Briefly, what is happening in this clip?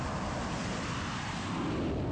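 Twin jet engines of an F/A-18 Super Hornet running at high power on a carrier's steam catapult, a steady loud rush of jet noise.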